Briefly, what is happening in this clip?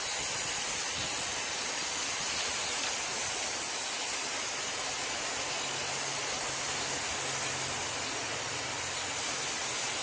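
Aerosol spray paint can giving a steady hiss as paint is sprayed onto a bookcase.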